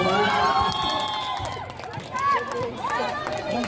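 A volleyball crowd shouting and cheering: many high voices overlap for the first second and a half, then a few scattered shouts follow.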